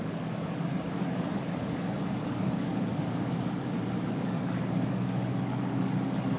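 A van's engine running steadily while the tyres hiss through floodwater on the road, heard from inside the cab, slowly growing a little louder.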